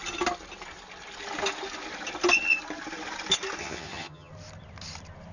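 Cast-iron hand pump being worked by its handle, with a clank at each stroke about once a second, while water gushes from the spout into a plastic bucket. The sound cuts off suddenly about four seconds in, leaving a much quieter low background.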